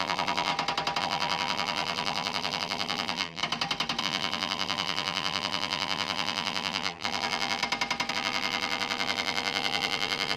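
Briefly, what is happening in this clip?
Excavator-mounted hydraulic breaker hammering a large reinforced concrete block.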